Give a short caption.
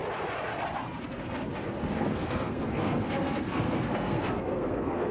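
F-16 fighter jet engine noise as the jet flies a display pass. It is continuous.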